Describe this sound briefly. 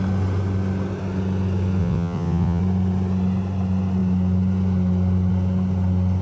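Rice combine harvester's diesel engine running steadily under load while cutting, a loud, low, even drone that holds the same level throughout.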